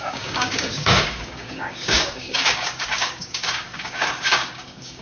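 Kitchen utensils clattering as someone takes knives out of a utensil drawer, with sharp knocks about one and two seconds in, and the drawer pushed shut.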